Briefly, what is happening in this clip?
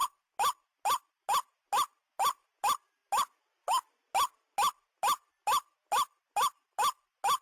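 White-breasted waterhen (ruak-ruak) lure call.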